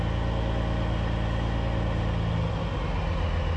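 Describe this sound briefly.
CAT C15 diesel in a 2006 Peterbilt 379 running under light throttle.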